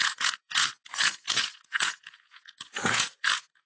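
Plastic Rubik's Cube layers being twisted by hand in quick succession: a run of about nine short clacking, rasping turns, irregularly spaced.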